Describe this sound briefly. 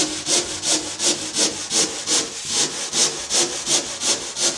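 Stanley SharpTooth handsaw cutting through a foam surfboard blank, held straight up and down along the template line.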